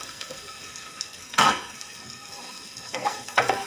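Diced ridge gourd frying in hot mustard oil in a kadai, with a steady sizzle, while a wooden spatula stirs it: one loud scrape about one and a half seconds in and two lighter ones near the end.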